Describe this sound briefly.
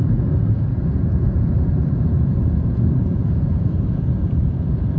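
Steady low road rumble of a moving car heard from inside the cabin, with a few short knocks from bumps.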